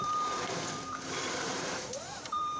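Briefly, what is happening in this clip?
Forklift reversing alarm beeping.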